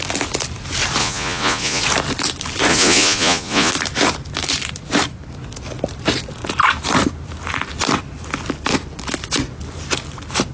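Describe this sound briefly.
Soft, thick, creamy clay slime being stretched, folded and pressed by hand, giving irregular small pops and crackles.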